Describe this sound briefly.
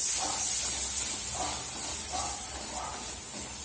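Beaten eggs sizzling in hot oil in a pan of fried onions as they are cooked into egg bhurji, with a spatula stirring and scraping in repeated strokes and clinking now and then against the pan.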